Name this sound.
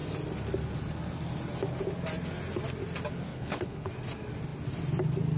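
knife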